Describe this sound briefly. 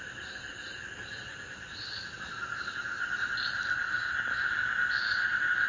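Steady night chorus of insects.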